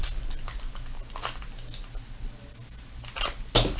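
Shiny foil wrapper of a trading-card pack being torn open and crinkled by gloved hands: a few short rips and crackles, the loudest near the end.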